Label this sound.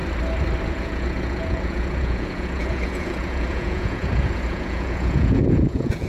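vehicle rumble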